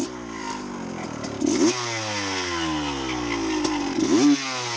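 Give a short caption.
KTM dirt bike engine revving hard under throttle, its pitch climbing and dropping again and again.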